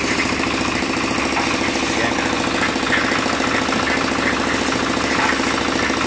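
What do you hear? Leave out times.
Small engine of a portable drum concrete mixer running steadily at a constant speed.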